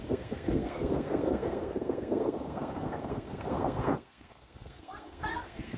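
Wind buffeting a phone's microphone, a rough, gusty rumble that cuts off suddenly about three and a half seconds in.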